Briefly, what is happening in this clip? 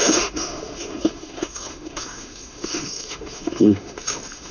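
Close-up eating sounds: chewing, wet mouth smacks and crunchy bites of fried food.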